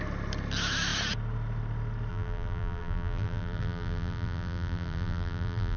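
Small outboard kicker motor running steadily while trolling, a low even drone. A short rush of noise breaks in about half a second in.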